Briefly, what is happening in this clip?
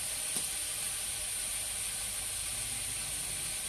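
Freshly washed chicken pieces frying in hot oil in a black wok over a wood fire.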